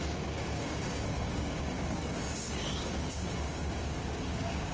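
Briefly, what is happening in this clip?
Union Pacific diesel locomotive's air horn sounding a chord in two long blasts.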